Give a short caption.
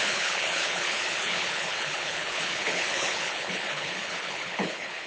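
Chopped greens sizzling in oil in a pot on low heat, stirred with a wooden spoon that knocks against the pot a few times.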